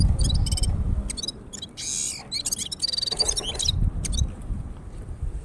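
A caged songbird, a gulsar, singing a string of high chirps, with a harsh note about one and a half seconds in and a quick trill a second later, over a low rumble.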